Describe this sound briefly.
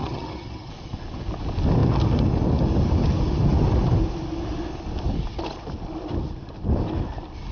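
Wind buffeting an action camera's microphone while a mountain bike rattles and rumbles over a dirt trail on a fast downhill run, with many small knocks from bumps and roots.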